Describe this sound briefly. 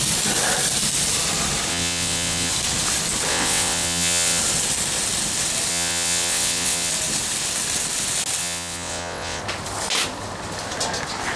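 Sausages sizzling over a wood fire on a mesh grill.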